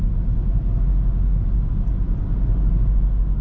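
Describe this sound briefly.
Inside the cabin of a moving 2023 Citroen C5 Aircross: a steady low rumble of its 1.2-litre three-cylinder petrol engine and tyres, with a few sharp clicks spread through.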